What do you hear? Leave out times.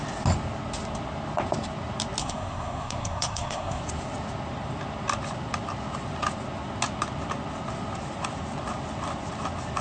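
Scattered light metallic clicks and taps of a screwdriver and bolts being worked into a starter motor's solenoid.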